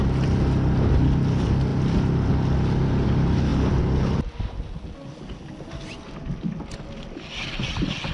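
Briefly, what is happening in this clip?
Small boat motor running steadily on a kayak under way through choppy water, with water splashing along the hull.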